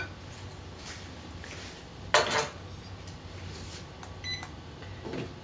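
Polish stoneware dinner plate being taken down from a shelf and handled, clinking against pottery, with one louder sharp ceramic clatter about two seconds in.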